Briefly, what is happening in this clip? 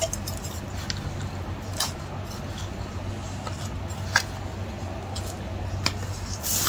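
Dry, crumbly soil being scooped by hand and with a plastic coffee cup out of a plastic bucket: scattered short scrapes and rustles of dirt against the cup and bucket wall, over a steady low rumble.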